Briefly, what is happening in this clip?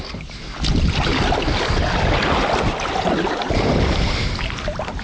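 Wind buffeting the camera microphone over water splashing and lapping as a kayak is paddled.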